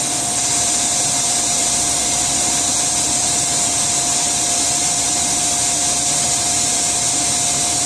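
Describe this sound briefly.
Gas turbine engine of a Rover Jet 1 recreation running: a steady high whine over a loud rushing hiss.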